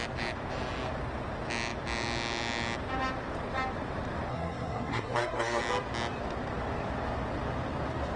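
Diesel lorry engines idling with a steady low rumble while a truck horn sounds twice: a blast of about a second, starting about two seconds in, and another a little past halfway.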